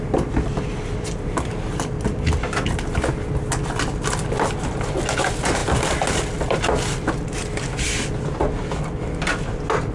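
Hands opening and handling a trading-card box and its packaging: scattered clicks, taps and rustles of cardboard and plastic, with a few sharper knocks in the last couple of seconds.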